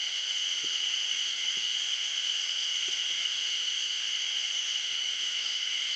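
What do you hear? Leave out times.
Spring cicadas singing in a steady, high buzz.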